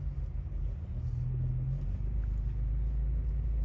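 Car engine and tyre rumble heard from inside the cabin while driving, a steady low drone; about two seconds in the engine note drops to a lower, steadier hum.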